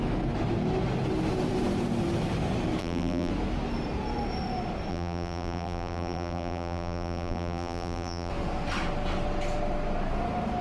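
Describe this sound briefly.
Irisbus Agora L articulated city bus heard from inside the passenger cabin while under way: drivetrain whine over road and running noise.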